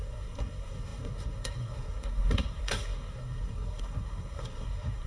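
Sharp plastic clicks and knocks of car interior trim being pressed and snapped back into place, several spread out, the loudest about two and a half seconds in, over a steady low hum.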